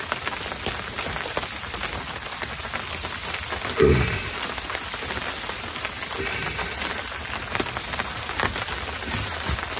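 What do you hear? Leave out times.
Wood fire crackling in a small camp stove, with a steady faint sizzle from hot dogs cooking on the hot stove top and a few sharp pops.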